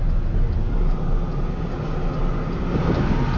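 Steady low rumble and rushing noise of a road vehicle on the move, engine, tyres and wind on the microphone together.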